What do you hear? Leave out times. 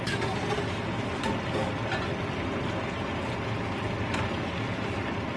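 Boiled mushrooms and onion frying in a pan, a steady sizzle with a few light clicks.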